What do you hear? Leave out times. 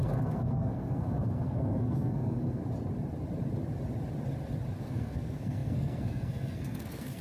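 Deep rumbling of a snowstorm during heavy snowfall.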